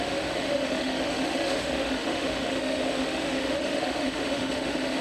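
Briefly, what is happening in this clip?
CNC lathe spindle winding down.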